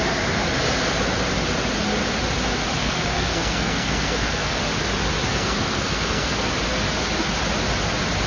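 Steady rush of water from the Dubai Mall's multi-storey indoor waterfall, sheets of water falling down the wall into the pool below.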